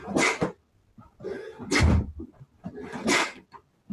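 Repeated Taekwon-Do front snap kicks, three of them about a second and a half apart: each a sharp rush of noise from the dobok and a forceful breath, and on some a thud of a bare foot landing on the wooden floor.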